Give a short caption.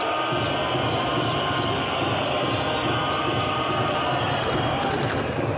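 Live basketball arena sound during play: steady crowd noise in a large hall, with a basketball being dribbled on the hardwood court.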